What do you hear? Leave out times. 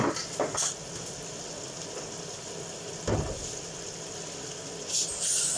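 Chicken adobo cooking in a frying pan on a gas burner with a faint, steady sizzle.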